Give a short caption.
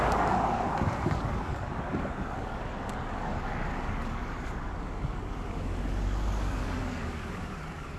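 Road traffic: cars and trucks passing one after another on a road at a railroad crossing.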